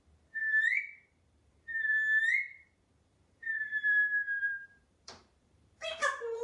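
African grey parrot whistling: two short whistles that rise at the end, then a longer, steadier whistle that sinks slightly. A single click follows, then a short falling call near the end.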